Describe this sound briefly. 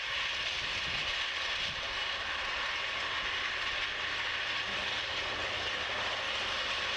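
Case Quadtrac 620 tracked tractor working a field with a Köckerling Vario cultivator and Brix roller: a loud, steady mechanical clatter from the running gear and implement.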